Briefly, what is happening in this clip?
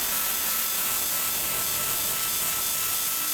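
TIG welding arc on aluminum sheet: a steady, even hiss with a thin high whine running under it.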